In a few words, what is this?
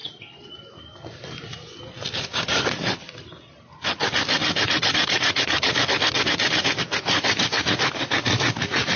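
hand saw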